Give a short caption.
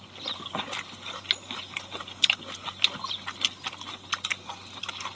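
Close-miked eating sounds: chewing and mouth noises, with chopsticks clicking and scraping against steel bowls and a cast-iron cauldron-lid griddle in many short, irregular ticks.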